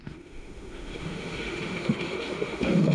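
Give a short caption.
Scuba diver breathing through a regulator underwater: a hissing inhale.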